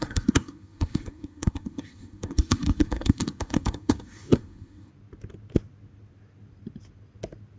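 Typing on a computer keyboard: quick, irregular runs of key clicks, then two much louder single key strikes near the middle, and after that a few sparse keystrokes.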